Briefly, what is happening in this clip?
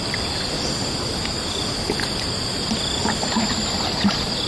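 Crickets and other insects shrilling steadily, with one chirp repeating at a regular beat.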